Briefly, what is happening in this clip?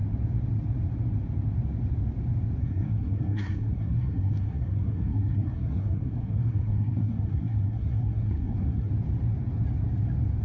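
Steady roar inside the cabin of an Airbus A350-941 climbing after takeoff: Rolls-Royce Trent XWB engine noise and airflow with a deep rumble.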